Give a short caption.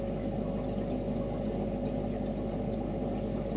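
Steady trickling and bubbling of aquarium water, with a low steady hum.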